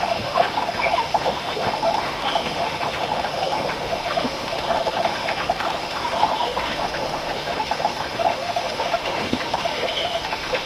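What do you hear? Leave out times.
Chickens clucking over a steady high insect drone.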